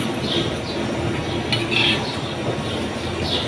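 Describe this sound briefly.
A steel spoon clinking lightly against a small steel bowl while scooping liquid jaggery.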